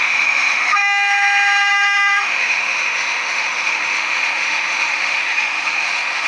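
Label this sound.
model train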